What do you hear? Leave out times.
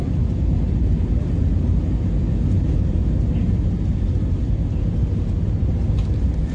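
Steady low rumble inside the cabin of an Airbus A321 rolling along the ground just after landing: engine noise together with the rumble of the landing gear on the runway.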